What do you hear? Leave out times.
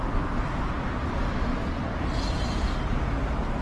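Street traffic on a wide boulevard: a steady low rumble of cars passing.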